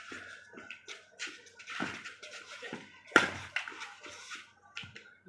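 Badminton rackets striking a shuttlecock in a rally: several sharp cracks about a second apart, the loudest about three seconds in, with softer taps and scuffs between the hits.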